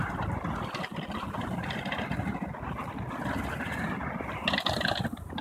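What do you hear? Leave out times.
Motorized pole-mounted olive harvester running, its head shaking and rattling through the olive branches.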